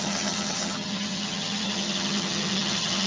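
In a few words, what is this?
file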